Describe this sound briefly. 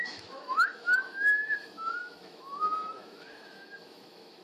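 A person whistling a short tune.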